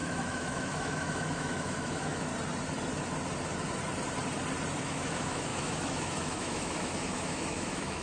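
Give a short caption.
Kartar Crop Cruiser combine harvester running steadily while cutting standing wheat: a loud, even drone of engine and machinery.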